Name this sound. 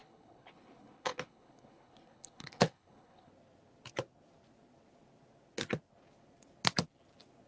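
trading cards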